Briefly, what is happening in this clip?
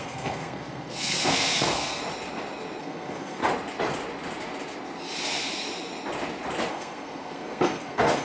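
Suburban electric train running on the rails.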